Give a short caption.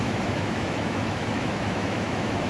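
Steady rushing of a flooded river, its floodwater flowing over the park ground with waves lapping at the edge.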